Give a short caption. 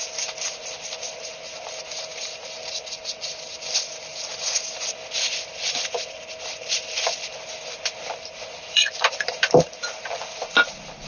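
Paper towel and cloth rustling and rubbing as a draw knife is wiped down and finish is rubbed onto its wooden handle, with scattered small clicks and a few louder knocks as the metal tool is handled. A faint steady hum sits underneath.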